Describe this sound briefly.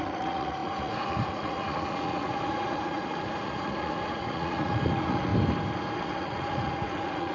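Sur-Ron X electric dirt bike cruising on pavement: a steady high whine from its electric drive that rises and falls a little with speed, over tyre and wind rumble with occasional bumps.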